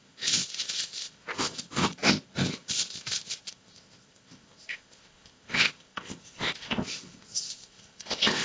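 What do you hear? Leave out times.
Sand-art handling sounds: a paper sheet rustled and tipped with loose coloured sand shaken off it, sand pattering, and a brush scraping on the sheet. They come as irregular taps and clicks mixed with brief hissing swishes.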